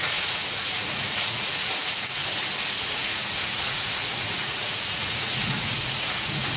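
Steady hiss of background noise, even and unbroken, with faint low sounds about five and a half to six and a half seconds in.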